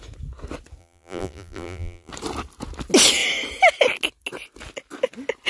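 Footsteps crunching over dry twigs and brush, with a string of short crackles. About two and a half seconds in comes a loud cry that slides in pitch, and another loud cry near the end.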